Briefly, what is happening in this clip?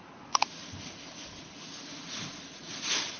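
Plastic bag rustling in three short bursts as it is handled.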